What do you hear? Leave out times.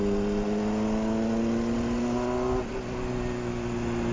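Honda CBR600RR's inline-four engine under way in traffic.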